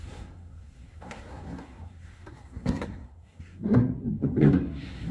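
Knocks, bumps and thuds of an RC monster truck and a charger's leads being handled and set down on a ribbed truck bed, loudest as a cluster of thuds about four to five seconds in.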